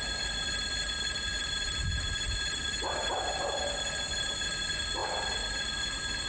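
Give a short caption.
Electric warning bell of a railway level crossing ringing continuously, a steady high metallic ring.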